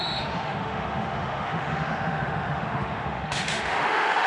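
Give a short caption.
Football stadium crowd cheering a penalty goal.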